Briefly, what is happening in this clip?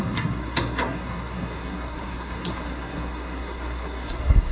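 Dump truck's diesel engine idling steadily.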